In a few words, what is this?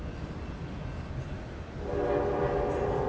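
train horn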